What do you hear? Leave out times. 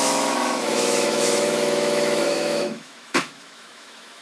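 2015 Ford F-250 Super Duty's 6.7-litre Power Stroke V8 turbo-diesel running at low idle as the truck creeps in at walking pace.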